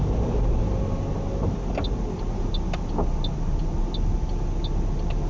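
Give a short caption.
Car driving slowly through a multi-storey car park, heard from inside the cabin: a steady low engine and road rumble with scattered sharp knocks.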